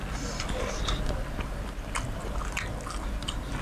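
Close-up chewing of soaked fermented rice (panta bhat) with hilsa fish: wet mouth clicks and smacks, with one sharper click nearly three seconds in, over a low steady hum.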